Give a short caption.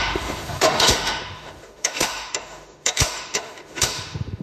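Metal tools clicking, knocking and scraping on steel bearing parts in short bursts.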